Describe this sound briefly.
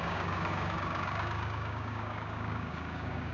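Swaraj 735 FE tractor's three-cylinder diesel engine idling loudly and steadily.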